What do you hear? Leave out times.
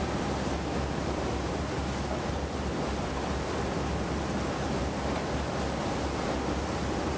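Steady rushing water noise, even and unchanging.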